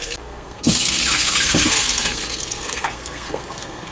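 Tap water running and splashing in a stainless steel sink as diced vegetables are rinsed in a pot of water. A single knock comes just under a second in, then the water sound goes on for about two seconds and fades.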